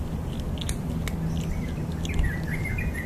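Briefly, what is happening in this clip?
A cat crunching dry kibble, with a few sharp crunches.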